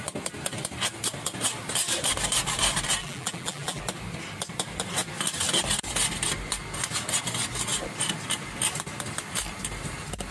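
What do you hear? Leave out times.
A metal ladle scraping and clanking against a steel karahi wok in rapid, irregular strokes as chicken and tomatoes in gravy are stirred and tossed, over a hiss of sizzling and a steady low rumble from the gas burners.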